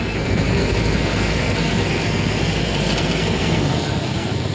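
Vehicle engines running steadily, with a deep rumble that drops away about three and a half seconds in.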